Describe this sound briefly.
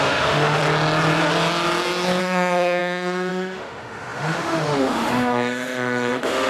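Hill-climb race car engines revving hard, climbing in pitch through each gear with sharp drops at the gear changes, several times over. The loudness swells and fades as cars pass.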